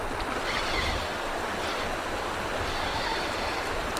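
Steady rush of a shallow river flowing over gravel, with wind buffeting the microphone in uneven low rumbles.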